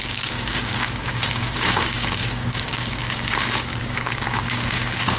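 Thin plastic shrink wrap crinkling and tearing as it is peeled off a Blu-ray case by hand, with irregular crackles and a few sharper ticks.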